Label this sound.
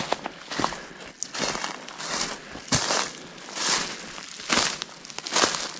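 footsteps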